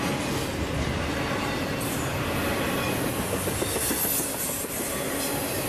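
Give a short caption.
Double-stack intermodal freight train's well cars rolling past, steel wheels rumbling and clattering on the rails, with a couple of brief high wheel squeals.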